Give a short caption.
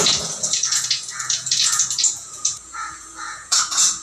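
Hot oil sizzling in a kadai.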